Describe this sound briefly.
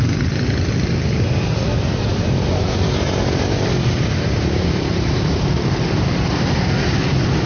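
Steady motor traffic noise: a constant low engine hum, with vehicles swelling past now and then.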